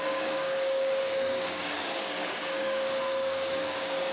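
Fantom Cyclone XT bagless upright vacuum running on carpet, a steady high motor whine over the rush of air, as it makes passes to pick up cat litter.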